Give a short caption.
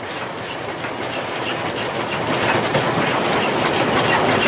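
Steam locomotive running, heard from inside the cab: a steady rush of exhaust, steam hiss and wheel noise.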